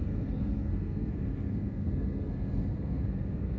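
Steady loud rumble in the cabin of an Airbus A320 rolling down the runway after landing, with jet engine noise and the wheels on the runway blended together.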